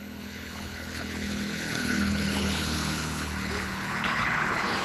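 Street traffic: a passing road vehicle's engine hum grows to its loudest about two seconds in and fades, leaving a general hiss of traffic.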